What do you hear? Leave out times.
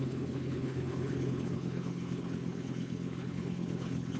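Volvo 2000 V70R 2.3-litre turbocharged inline five-cylinder engine idling loud through an open downpipe, blipped by hand at the throttle.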